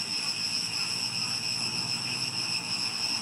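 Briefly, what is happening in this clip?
Steady chorus of insects: a continuous high-pitched drone made of several layered tones that holds unchanged throughout.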